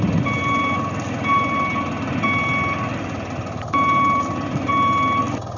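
Vehicle reversing alarm beeping about once a second over a low engine rumble; the beeps pause briefly past the middle, resume, and stop shortly before the end.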